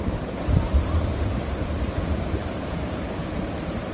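River water rushing over shallow rocky rapids: a steady wash of water noise, with a brief low rumble about a second in.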